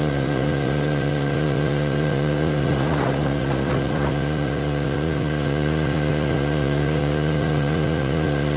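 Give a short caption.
A small motorboat's engine running steadily under way, holding one constant pitch without revving up or down.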